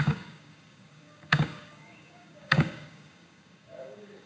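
Computer mouse clicking: three sharp clicks about a second and a quarter apart.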